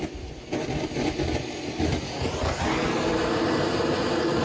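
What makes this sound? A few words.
gas torch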